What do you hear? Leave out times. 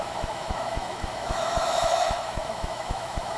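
Underwater sound from a camera among scuba divers: a steady watery rush.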